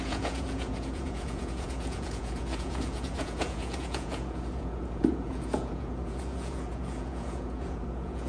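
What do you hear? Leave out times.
Cloth rubbing briskly over a leather dress shoe's upper, a steady scratchy rubbing.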